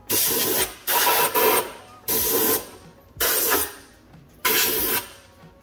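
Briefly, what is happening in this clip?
Compressed-air blow gun firing short blasts of hissing air, about six in all with the last the longest, blowing dirt out of a car's engine air filter housing.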